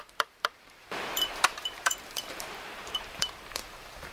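A metal can tapped sharply about six times in quick succession to knock food out onto a flat stone. Then a German Shepherd licks and eats the food off the stone, with light metallic clinks.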